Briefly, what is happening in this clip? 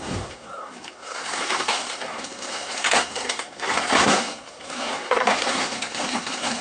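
Plastic mailing bag rustling and crinkling as it is handled and opened, with irregular sharp crackles.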